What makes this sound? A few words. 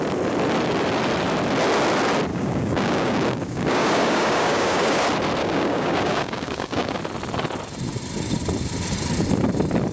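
wind noise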